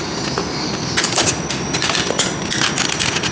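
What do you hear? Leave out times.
Hands working electrical wires into the terminals of plastic wall sockets: scattered clicks, taps and rustling as the wires and socket plates are handled.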